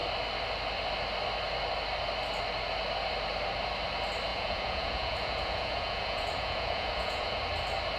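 Steady hiss of static from a Voyage CB radio receiver with the squelch open and no station transmitting on the channel.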